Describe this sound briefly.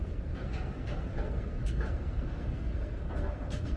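Freight train of tank wagons rolling past: a steady low rumble with irregular sharp clicks and clanks from the wagons going over the track.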